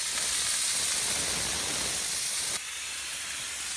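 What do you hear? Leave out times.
Steam jetting from the trigger spray gun of an LPG-fired steam car washer set to 12 bar continuous steam: a steady, loud hiss.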